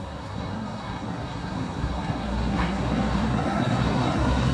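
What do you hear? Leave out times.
Busy road traffic.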